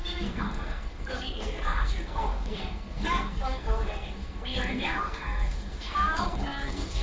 Taoyuan, Taiwan - inside the Trains
inside the Trains, Sony PCM D50 + Soundman OKM II
桃園縣 (Taoyuan County), 中華民國